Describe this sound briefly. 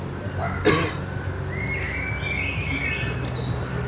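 Birds chirping over a steady low background hum.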